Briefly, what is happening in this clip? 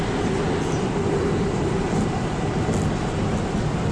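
Seoul Metro Line 4 4000-series electric train with Mitsubishi GTO VVVF traction running along the line: a loud, steady rumble of wheels and car noise with a faint steady high tone.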